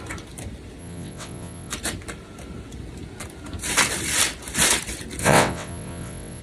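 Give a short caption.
Plastic drop sheet crinkling and rustling in irregular bursts as a wet poured canvas is handled and tilted on it.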